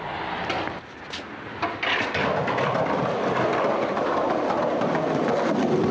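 Skateboard wheels rolling over concrete: a steady rolling rumble that builds from about one and a half seconds in, after a few sharp clicks and knocks before it.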